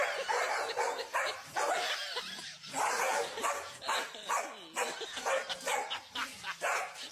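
A corgi and a larger golden-coated dog barking at each other, a quick, continuous run of short barks.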